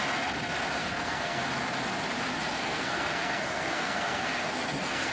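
Boeing 747 Shuttle Carrier Aircraft's four turbofan engines running at taxi power: a loud, steady rush of jet noise.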